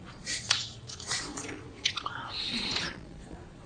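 Soft paper rustling and small clicks as the pages of a book are handled and turned close to a microphone, in a few short bursts with a longer rustle near the middle.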